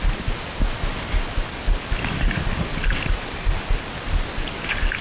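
Wind buffeting the microphone in irregular low gusts, over water lapping at the shore's edge.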